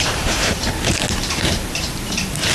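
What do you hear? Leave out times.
Cotton-gloved hands handling a 1709 leather-bound book: soft rubbing and small clicks of glove on binding and old paper, with a few louder crackling rustles as the book is turned and its marbled cover opened.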